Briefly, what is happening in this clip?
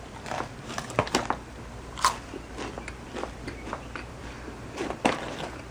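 Crunchy bites and chewing of a dark-chocolate-coated rice cake.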